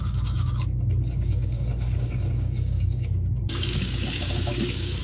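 Teeth being brushed with a toothbrush. About three and a half seconds in, a bathroom faucet starts running as she leans over the sink to rinse.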